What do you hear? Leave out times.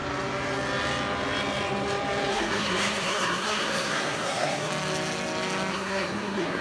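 A pack of vintage race cars running flat out in a group, several engine notes overlapping and rising and falling in pitch as the cars accelerate and shift gears.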